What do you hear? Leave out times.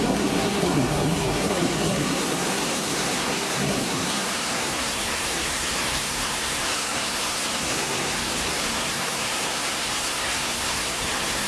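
Heavy rain falling steadily.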